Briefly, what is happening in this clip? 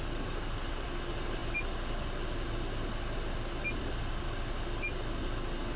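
Kubota L6060 tractor's four-cylinder diesel engine idling steadily.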